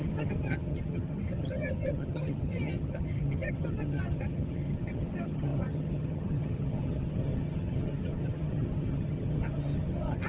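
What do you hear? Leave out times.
Steady low road and engine rumble inside the cabin of a moving car, with faint voices over it.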